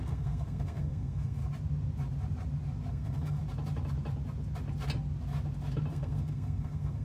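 Paintbrush strokes on canvas: faint, scratchy brushing and dabbing, with one slightly stronger stroke about four and a half seconds in, over a steady low hum.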